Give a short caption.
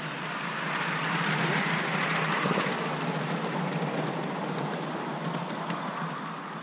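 A coal-fired 5-inch gauge live-steam model of the A1 Pacific Tornado, 60163, running past with its riding cars on the rails.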